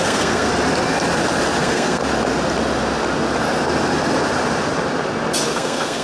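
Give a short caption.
Busy city street ambience: steady traffic noise under the murmur of passing people's voices.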